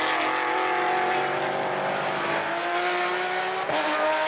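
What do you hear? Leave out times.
Race car engines accelerating out of a corner one after another, their pitch climbing through each gear and dropping back at the upshifts, with several engines overlapping at times.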